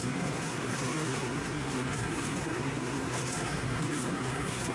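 Kosher salt sprinkled by hand onto raw thinly sliced beef steaks: a faint patter of grains over a steady low hum.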